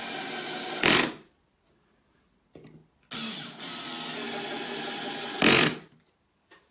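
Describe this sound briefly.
Cordless drill/driver driving two screws into wood, one after the other.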